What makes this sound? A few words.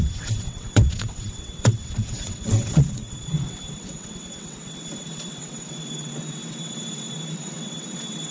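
digging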